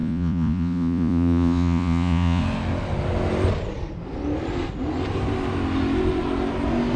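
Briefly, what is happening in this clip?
Formula Offroad buggy's engine revving hard under full throttle as it claws up a steep dirt hill climb, its pitch rising and falling.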